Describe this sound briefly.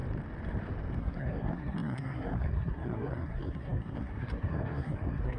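Mountain bike riding fast over a rough dirt trail: tyres crunching on gravel and the bike rattling over bumps, with a steady rush of wind on the microphone.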